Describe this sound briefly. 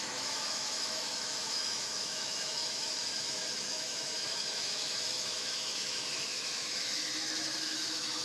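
Shop Fox W1729 bandsaw running and cutting a yellow cedar paddle blank: a loud, steady high whine with a saw-blade hiss, the pitch sliding down now and then as the feed changes.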